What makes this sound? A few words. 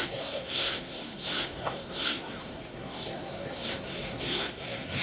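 scrubbing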